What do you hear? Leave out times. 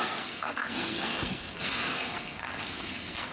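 A man breathing hard in distress.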